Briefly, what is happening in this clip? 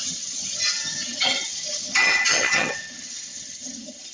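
Food sizzling in a frying pan on a gas stove, with a metal utensil stirring and scraping against the pan.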